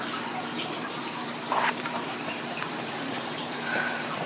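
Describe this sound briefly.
Newborn puppies nursing on their mother, their faint suckling sounds over a steady hiss.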